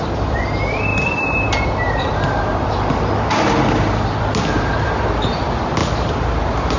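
Outdoor city background: a steady low rumble of traffic with scattered sharp knocks, and a louder, noisy sound lasting about half a second about three seconds in.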